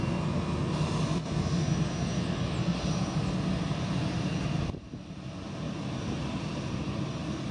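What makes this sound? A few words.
jet airliner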